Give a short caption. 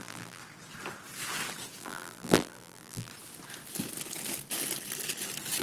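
Plastic grocery bags and food packaging rustling and crinkling as groceries are unpacked, with occasional knocks as items are set down.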